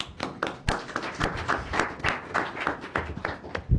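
Audience applauding, with distinct, evenly paced claps at about four a second.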